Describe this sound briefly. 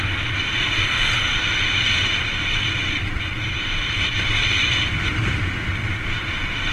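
Wind rushing over a handlebar-mounted camera and a mountain bike's tyres rolling on wet tarmac during a fast downhill descent, a steady rush with low road rumble.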